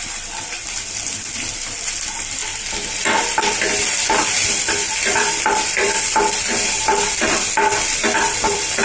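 Small onions sizzling in melted butter in a nonstick pan. From about three seconds in, a wooden spatula stirs and scrapes them against the pan in quick strokes, two or three a second.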